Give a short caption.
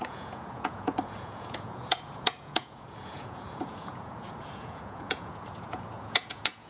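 Claw hammer striking a wood chisel in runs of two to five sharp blows with short pauses between, splitting out the waste between saw kerfs to clear a notch in a pressure-treated 6x6 post.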